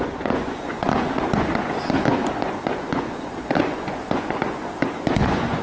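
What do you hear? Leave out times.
Fireworks display: a continuous, dense barrage of sharp bangs and crackling from bursting shells, with no pause.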